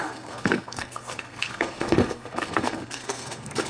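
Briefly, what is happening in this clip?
Close-miked eating: a steady run of crisp crunches and wet chewing as raw leafy vegetables and herbs are bitten and chewed.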